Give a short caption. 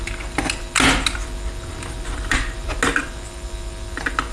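Scattered small clicks and knocks of a plastic electrical switch board being handled while a wire is fitted and a brass terminal screw is tightened with a screwdriver.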